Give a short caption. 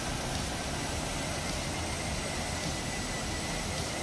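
Steady, even rush of a fast, silt-laden mountain river in spate, churning over rapids.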